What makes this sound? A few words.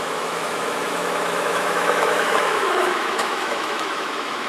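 car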